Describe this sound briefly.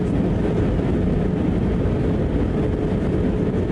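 Airbus A319 cabin noise by the wing: a steady jet engine drone and airflow rush.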